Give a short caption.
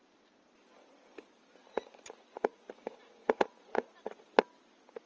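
Irregular sharp clicks and knocks with some rustling.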